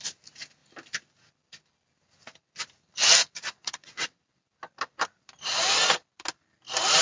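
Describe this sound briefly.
Scattered clicks and knocks of hands handling the plastic air intake hose and air box under a car bonnet.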